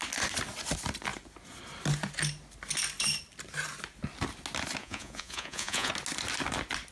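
Clear plastic bag crinkling and rustling as hands open it and handle what is inside, in an irregular string of short crackles.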